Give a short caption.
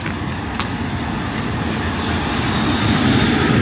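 A car drives up a narrow street and passes close by.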